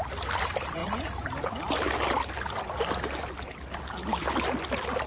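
Water splashing and sloshing in uneven bursts as a nylon cast net is hauled up by hand out of shallow river water.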